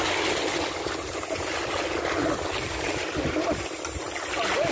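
Small waves lapping and splashing against a rocky shore.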